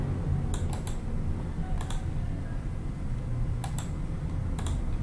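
Computer keyboard and mouse clicks: scattered single and paired clicks about a second apart as text is selected and moved in a document, over a low steady hum.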